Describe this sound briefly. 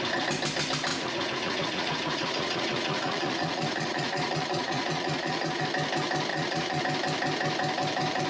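Deutz F1L 514's single-cylinder air-cooled diesel engine running steadily at idle with a rapid, even beat of firing strokes, on its first run after a full rebuild. It runs with no exhaust manifold or silencer fitted.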